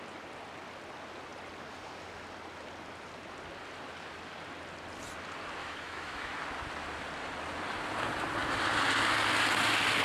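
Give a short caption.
A road vehicle drives past.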